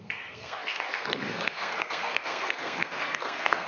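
Audience applauding, the clapping starting about a third of a second in.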